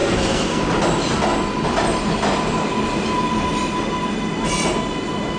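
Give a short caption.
R142A subway train pulling into the station and braking to a stop. Its wheels clack over the rail joints and squeal.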